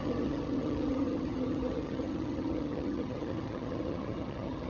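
Frecciarossa high-speed electric train moving away along the platform track: a steady rumble with a humming electric tone that fades as it goes, the lower part of the hum dying out about three seconds in.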